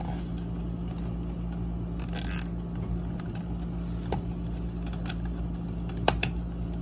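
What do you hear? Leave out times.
Plastic cable ties being threaded and pulled through a desk lamp's plastic cover and grille: scattered sharp clicks and brief scrapes of plastic, over a steady low hum.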